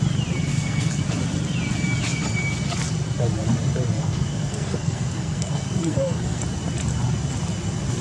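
Two thin high-pitched calls, each dropping in pitch and then holding steady, in the first three seconds, followed by a few faint lower calls, over a steady low background rumble.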